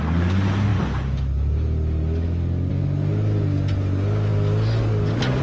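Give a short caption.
A truck's engine running under load, its pitch wavering up and down a little, with a few sharp knocks.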